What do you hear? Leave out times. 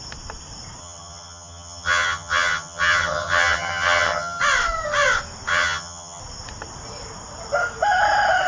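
Farmyard ambience: a rooster crowing several times.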